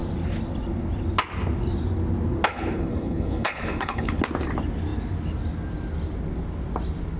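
Three loud, sharp knocks about a second apart, followed by a quick run of lighter knocks and one faint knock near the end, over a steady low rumble.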